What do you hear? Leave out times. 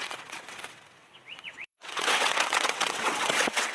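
Dry leaves and twigs crackling and rustling as a gloved hand digs mushrooms out of the leaf litter.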